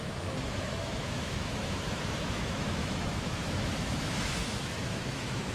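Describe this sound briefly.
Big ocean swells breaking against a rocky shore and washing into white water.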